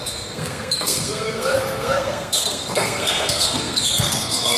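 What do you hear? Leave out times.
A basketball game in a large echoing gym: a ball bounces on the hardwood floor, and players and benches shout.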